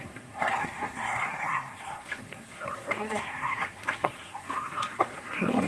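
A flock of Aseel chickens clucking, with short, scattered, overlapping calls.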